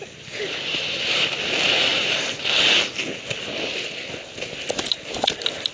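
Rustling handling noise over the first few seconds, then from about five seconds in a run of sharp, irregular crackles: footsteps crunching through snow.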